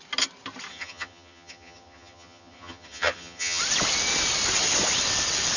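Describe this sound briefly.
Angle grinder cutting a small piece of brass plate held in a vise.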